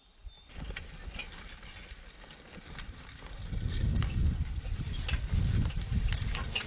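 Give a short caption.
Percheron draft horse pulling a spring-tooth harrow through tilled garden soil: hoof steps with the drag and rattle of the harrow.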